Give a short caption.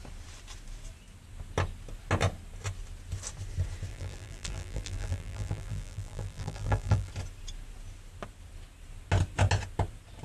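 Handling and light tool work under the car's rear seat: scattered small clicks, knocks and rustling.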